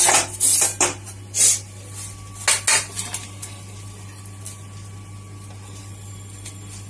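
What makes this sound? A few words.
spatula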